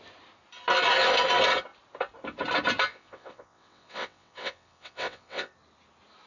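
Steel jack stand scraped and dragged over dirt ground, one long rough scrape about a second in, then several shorter scrapes, followed by a series of short knocks and clicks as it is set in place under the truck.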